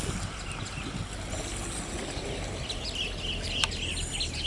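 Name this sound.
bird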